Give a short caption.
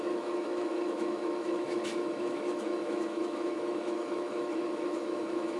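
Drill press running at a steady pitch while drilling screw holes through a thin metal cover panel backed by a wood block.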